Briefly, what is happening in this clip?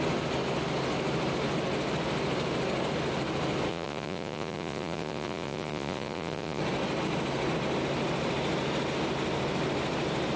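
Helicopter in steady flight heard from inside the cabin: a loud, constant drone of engine and rotor with a steady low hum, unchanging throughout.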